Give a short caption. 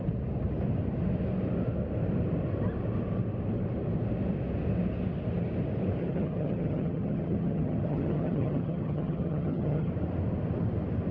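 Big Thunder Mountain mine-train roller coaster running along its track, heard from on board: a steady, loud rumble and clatter of the train's wheels.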